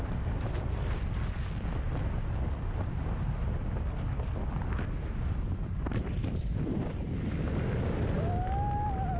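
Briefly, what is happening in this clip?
Loud, steady wind buffeting the microphone of an action camera mounted on an inflatable tube being towed at speed over water, with rushing water and spray.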